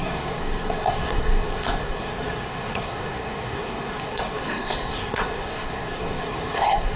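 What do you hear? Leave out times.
Metal tools and parts clinking and knocking during hand work.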